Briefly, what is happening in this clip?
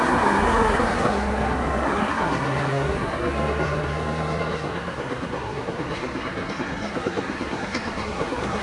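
Steam locomotive hauling a train along the line.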